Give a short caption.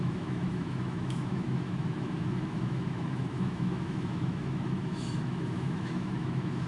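Steady low mechanical drone of background room noise.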